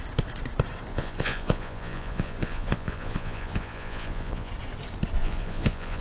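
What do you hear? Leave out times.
A stylus tip tapping and ticking against a tablet screen while words are handwritten.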